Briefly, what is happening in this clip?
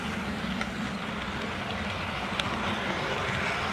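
Hornby Terrier OO gauge model locomotive running along sectional track with its wagons.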